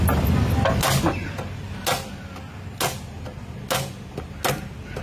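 MEKATA F30 electric (solenoid) brad nailer firing F30 brads through zinc-coated steel sheet into wood. Each shot is a sharp snap, about six in a row roughly a second apart, and the one about half a second in is the loudest.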